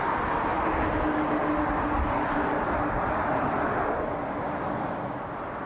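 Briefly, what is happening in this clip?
Motorway traffic of lorries and cars passing: tyre roar and diesel engines rise and fall several times as vehicles go by.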